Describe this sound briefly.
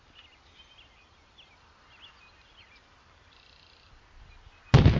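A black powder charge goes off inside a large log to split it.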